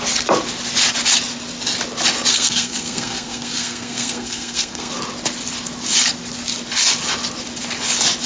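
Baseball trading cards being flipped through by hand: faint papery slides and soft flicks, scattered about once a second, over a faint steady hum.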